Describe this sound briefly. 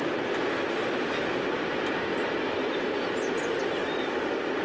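Steam-hauled passenger train rolling across a steel truss bridge: a steady, even rumble of wheels and carriages with no distinct exhaust beat, and a few faint high chirps.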